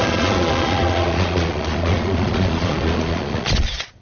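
Train passing: a loud, steady rumble and rattle of rail cars with a held tone in the first second or so, ending in a heavy thump near the end.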